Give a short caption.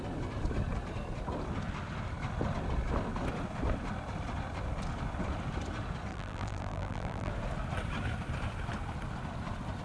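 Steady low rumbling of wind and water around a small boat.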